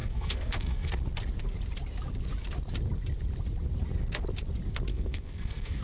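Water sloshing around a floating metal fishing platform as it is moved across the lake, with a steady low rumble and many small scattered clicks and splashes.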